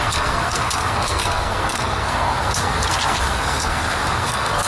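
Metal fan rake dragged through loose garden soil: a scratchy raking sound with many light, irregular clicks and clinks from the tines.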